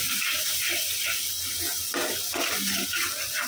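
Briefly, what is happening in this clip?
Wooden spatula stirring and scraping thick masala paste around a kadai in quick repeated strokes, over a faint sizzle of the masala frying in its separated oil.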